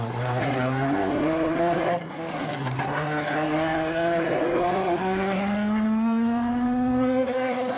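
Toyota AE86 Corolla's engine revving hard under throttle, heard from inside the cabin. Its pitch climbs, dips briefly about two seconds in, climbs again to high revs, and falls away near the end as the throttle comes off.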